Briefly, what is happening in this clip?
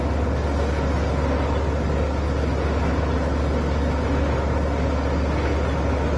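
Truck-mounted borewell drilling rig running steadily: a deep engine and compressor drone under the hiss of air blowing cuttings and water up out of the bore.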